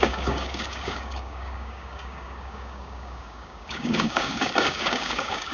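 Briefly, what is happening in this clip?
A giant schnauzer puppy splashing and pawing at the water in a shallow plastic paddling pool, in short irregular splashes.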